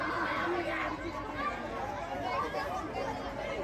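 Crowd chatter: many voices talking and calling out over each other without a break, from riders on a swinging pirate-ship ride.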